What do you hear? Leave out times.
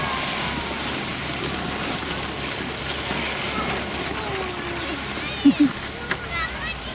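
Outdoor ambience with distant children's and adults' voices.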